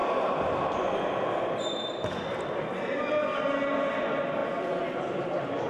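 Futsal ball being kicked and bouncing on a sports-hall floor amid players' voices, all echoing in the hall, with a couple of short high squeaks about one and a half seconds in.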